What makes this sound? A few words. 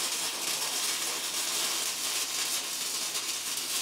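welder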